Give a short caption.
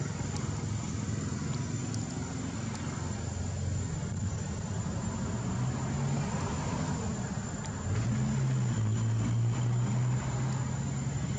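A steady low engine drone.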